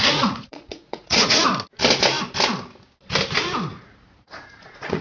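Pneumatic impact wrench hammering in five short bursts, each with a falling whine as the air motor runs down, undoing 13 mm wheel bolts.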